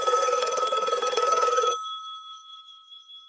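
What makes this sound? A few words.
telephone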